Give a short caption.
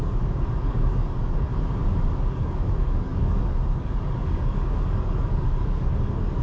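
2024 Porsche Cayenne driving at a steady pace: a steady low rumble of road, tyre and engine noise, with no revving or change in speed.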